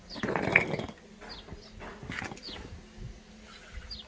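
A short metallic clatter of workshop parts being handled, loudest about a second in, followed by lighter knocks and a few faint, high, falling chirps.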